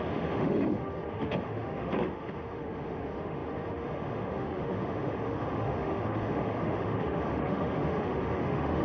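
Steady vehicle and road noise, with two short louder bursts about a half and two seconds in.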